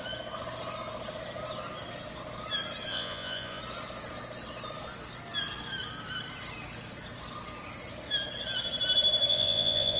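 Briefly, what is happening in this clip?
Crickets chirring steadily at a high pitch.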